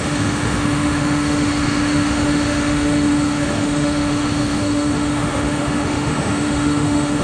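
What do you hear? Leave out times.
Boeing KC-46 tanker's twin turbofan engines running at taxi power as the jet rolls past: a steady jet whine over a low hum.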